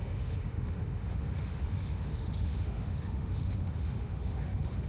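A cricket chirping evenly, about three short high chirps a second, over a loud, uneven low rumble of wind buffeting the microphone.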